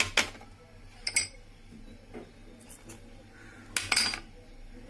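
Metal utensils clinking and knocking against a stainless steel mixer-grinder jar as ingredients are tipped in on top of bananas: two sharp clinks right at the start, another pair about a second in, and a short cluster about four seconds in.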